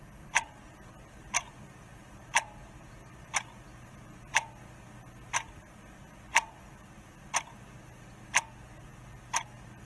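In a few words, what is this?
clock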